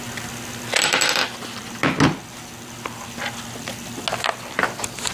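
Metallic clicks and clinks of a rifle cartridge and magazine being handled as a round is worked out of an AR-15 magazine: a quick rattle of clicks about a second in, two sharp clicks a second later, and a few lighter clicks near the end.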